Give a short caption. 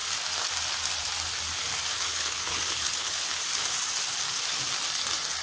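Bitter melon and potato frying in oil in a pan.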